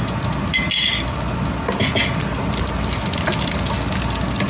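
Whole spices and cumin seeds crackling in hot oil in a pot for a tadka, with scattered sharp pops and a brief louder sizzle about a second in as the cumin goes in. A wooden spatula stirs the pot near the end.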